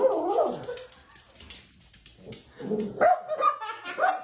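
Small shaggy dog barking: a wavering vocal sound in the first second, then about four short, sharp barks in the last two seconds.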